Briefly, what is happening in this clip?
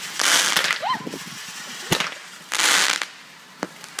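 Consumer fireworks going off.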